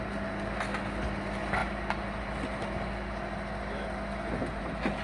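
Bobcat skid-steer loader's diesel engine running steadily while the grapple lifts demolition debris, with a few sharp knocks and clatters from the debris and grapple.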